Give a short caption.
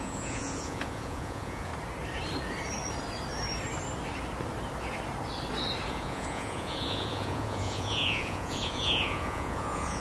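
Outdoor ambience.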